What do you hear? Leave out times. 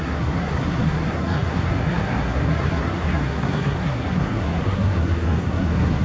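Steady low rumble of road traffic, without distinct events.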